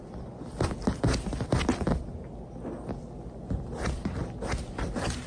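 A cockatoo playing rough with a plush toy on a leather sofa. Its beak and feet make sharp taps and knocks, several in quick succession between about one and two seconds in, followed by softer scattered taps and scuffing rustles.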